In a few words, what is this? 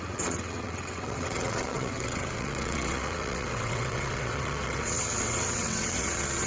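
sawmill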